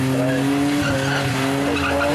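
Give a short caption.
Holden VS Calais doing a burnout: its engine is held at high revs while the rear tyres spin and squeal.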